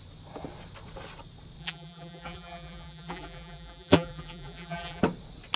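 A few short, sharp clicks as the plastic cover of a Husqvarna 42-inch mulching kit is latched into place on the mower deck, the loudest a single click about three and a half seconds in. Over them runs a steady, high insect chirring.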